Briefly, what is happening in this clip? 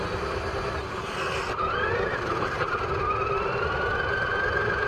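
Electric motor and gearbox of a Traxxas Summit radio-controlled truck whining, its pitch rising and falling again and again with the throttle, over a rough rumble of the tyres rolling across a metal footbridge.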